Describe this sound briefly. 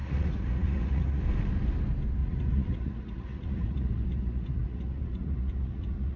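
Road noise inside a car's cabin while driving: a steady low rumble of engine and tyres on pavement, with a faint steady high whine.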